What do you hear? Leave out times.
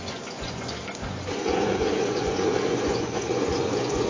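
A slice of butternut squash sizzling in hot fat in a frying pan, with small crackles.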